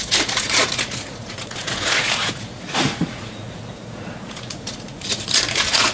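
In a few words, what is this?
foil wrapper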